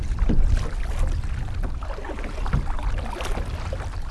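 Kayak paddle strokes dipping and dripping in very shallow water, as short scattered splashes, over a steady low rumble of wind on the microphone.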